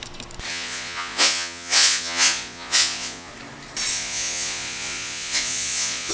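A few sharp metallic clinks and rattles between about a second and a half and three seconds in, then a steady faint hiss with an odd light click.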